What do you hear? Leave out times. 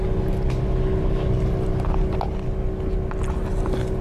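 A steady motor drone, several held tones that do not change, under sharp clicks of spoons against plastic plates and a few short bird chirps.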